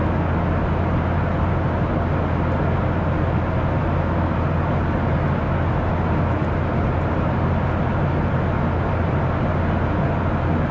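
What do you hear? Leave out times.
Steady cabin noise inside a Boeing 737-800 airliner: an even rush of engine and airflow noise over a strong low hum, unchanging throughout.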